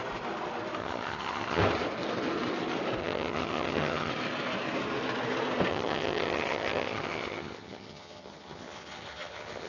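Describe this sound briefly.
Bachmann HO scale DeWitt Clinton model train running slowly around its track: a steady whir from the small electric motor in the tender, with a few faint clicks from the wheels on the rails.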